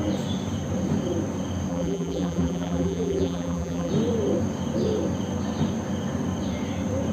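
Background of birds and insects: low calls that rise and fall, repeated about once a second, over higher chirps and a steady high insect tone.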